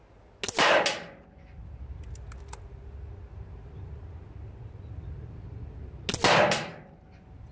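Two shots from an Air Arms S510 SL Carbine .22 pre-charged pneumatic air rifle, one about half a second in and another some six seconds later. Each is a sharp crack that fades over about half a second, and a few faint clicks fall between them.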